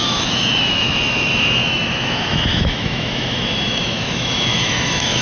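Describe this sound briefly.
Ultra Micro Radian RC glider's small electric motor and propeller whining high in pitch, the pitch sliding down early on, holding.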